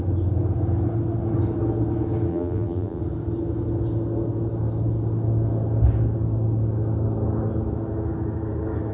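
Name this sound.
mechanical hum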